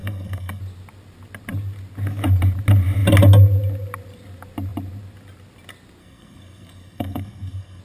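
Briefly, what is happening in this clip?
Knocks, clicks and low rumbles picked up through the bicycle's seat post as the standing bike is handled.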